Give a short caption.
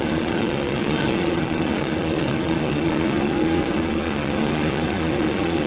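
Tree-removal machinery engine running steadily.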